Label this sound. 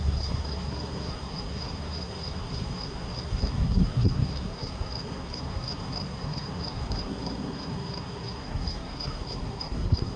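cricket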